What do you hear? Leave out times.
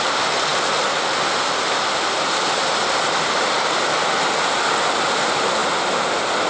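Surf and breaking waves: a steady rush of sea water.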